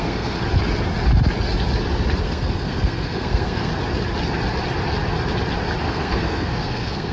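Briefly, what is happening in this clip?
Heavy rain falling steadily in a thunderstorm.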